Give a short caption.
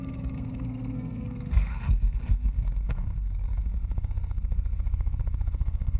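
ATV engines running over rough, boggy ground, with a heavy steady rumble.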